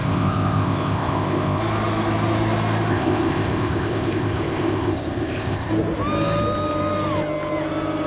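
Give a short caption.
Car engine held at high revs while the rear tires spin in a smoky burnout.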